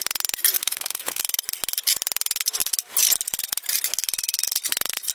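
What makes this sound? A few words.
mallet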